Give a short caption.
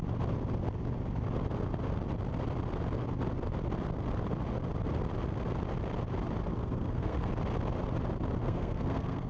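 Cruiser motorcycle's engine running steadily at road speed, heard from the rider's seat with wind rushing over the microphone.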